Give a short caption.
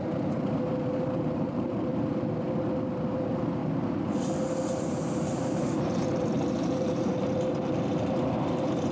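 Electric fan running with a steady hum.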